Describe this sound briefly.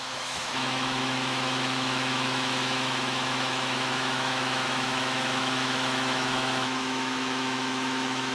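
A steady, low mechanical hum with a fixed pitch, over a faint hiss.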